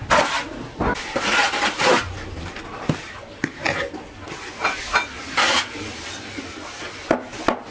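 Things being handled by hand: irregular scraping and rubbing with scattered knocks and clinks, two sharp clicks about seven seconds in.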